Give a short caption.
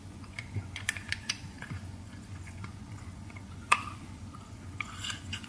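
Hinged metal hand-held citrus squeezer pressing an oversized lime half.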